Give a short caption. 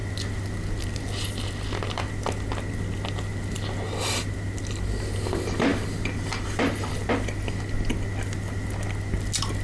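A person biting into and chewing crispy fried chicken up close, the breaded coating giving irregular crunches. A steady low electrical hum and a faint high whine run underneath.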